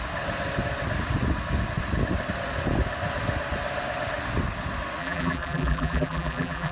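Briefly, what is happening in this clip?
Scania lorry's diesel engine running steadily to drive its Fassi loader crane's hydraulics as the crane lifts a shipping container, with a constant whine from the hydraulic pump and irregular low rumbles over it.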